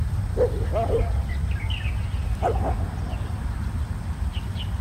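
Steady low outdoor rumble with a few faint, short animal calls, one about half a second in and another about two and a half seconds in, and scattered faint bird chirps.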